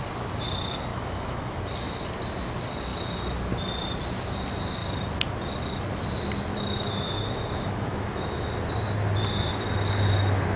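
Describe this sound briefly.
Crickets chirping in a steady run of short, high chirps.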